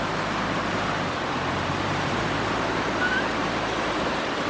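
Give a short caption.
Surf breaking and wind on the microphone, with a Toyota Land Cruiser's engine running low and steady underneath as the 4WD crawls over rocks.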